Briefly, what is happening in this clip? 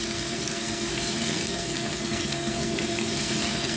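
Chopped bell peppers sizzling in hot oil in a wok while a metal slotted spatula stir-fries them.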